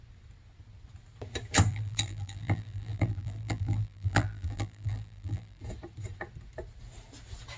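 Irregular small clicks and taps of a screwdriver and metal parts as the lock-washered float bowl screws of a snowmobile carburetor are driven in. The clicking starts about one and a half seconds in, with the loudest tap right at its start, and stops shortly before the end.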